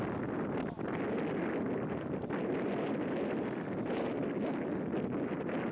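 Wind blowing across the camera's microphone: a loud, steady rushing noise.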